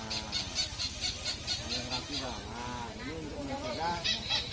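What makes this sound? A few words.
poultry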